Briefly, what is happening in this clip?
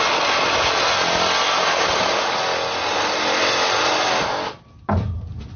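Cordless reciprocating saw cutting through the metal tubing of a tent frame: a short burst.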